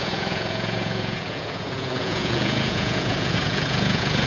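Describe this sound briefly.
Ford Model T four-cylinder side-valve engine running as the bare rolling chassis drives along.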